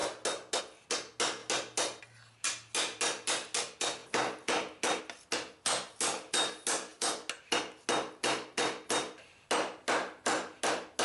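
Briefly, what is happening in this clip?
Hand hammer forging red-hot lawnmower-blade steel on a steel block anvil.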